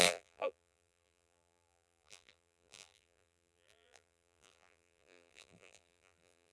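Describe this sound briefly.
Airsoft gun firing.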